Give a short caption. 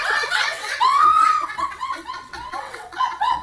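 A person laughing.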